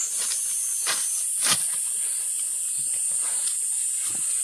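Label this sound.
insects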